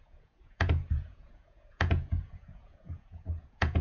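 Three sharp computer mouse button clicks, about a second in, a second later and near the end, each followed by a short low thud.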